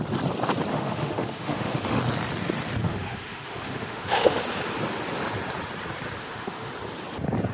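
Wind blowing across the microphone, a steady rushing noise, with one brief sharper sound about four seconds in.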